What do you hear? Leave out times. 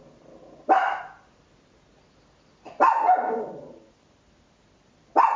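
A Papillon, a tiny dog, barking very loudly.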